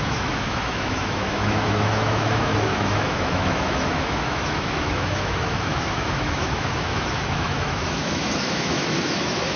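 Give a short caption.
Tropical rainforest ambience: a steady hiss of background noise.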